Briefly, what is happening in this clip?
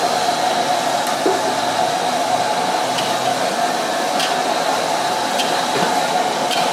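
Steady roar of a gas wok burner on full flame with food sizzling in the wok, and scattered light clicks of a metal spatula against the wok.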